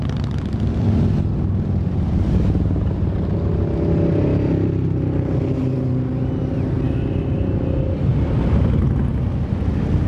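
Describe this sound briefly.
Cruiser motorcycles riding past one after another in a parade, their engines running loudly without a break, the pitch rising and falling as each bike goes by.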